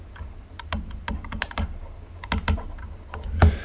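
Stylus tapping and scratching on a tablet as a word is handwritten: a string of faint, irregular clicks.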